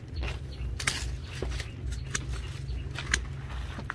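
Hand pruning shears snipping sugar-apple branches: several short, sharp clicks at uneven intervals over a faint steady low rumble.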